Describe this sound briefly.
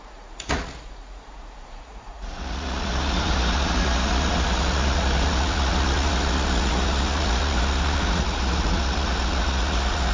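Arriva Trains Wales Class 175 diesel multiple unit running beside the platform, its diesel engines giving a loud, steady rumble with a constant hum.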